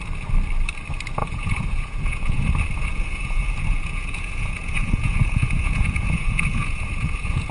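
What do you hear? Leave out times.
Wind rushing over the camera microphone and a low rumble of mountain bike tyres rolling over a dirt singletrack, with scattered clicks and rattles from the bike over bumps.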